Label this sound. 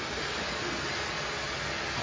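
gas torch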